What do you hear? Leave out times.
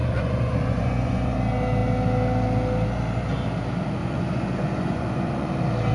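JCB tracked excavator's diesel engine running steadily while it digs, with a steady whine that comes and goes and several sharp clanks and knocks.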